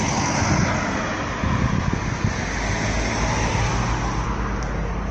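Road traffic noise: a steady rush of passing cars, loudest at the start and easing off, with a few low thumps about one and a half seconds in.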